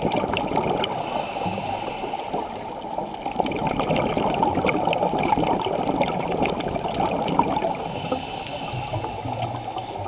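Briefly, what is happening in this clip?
Scuba diver breathing through a regulator underwater.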